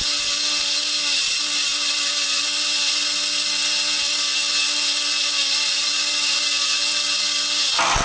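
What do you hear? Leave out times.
A homemade wood lathe runs while a hand-held turning chisel cuts a spinning wooden spindle, making a steady whir.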